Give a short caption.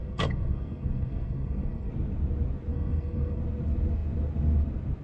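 Steady low rumble of a car's engine and road noise heard from inside the cabin while driving slowly in city traffic.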